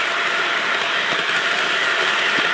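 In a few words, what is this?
toy train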